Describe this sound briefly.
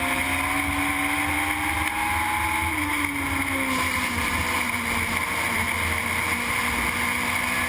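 Legend race car's Yamaha four-cylinder motorcycle engine at racing speed, heard from inside the car.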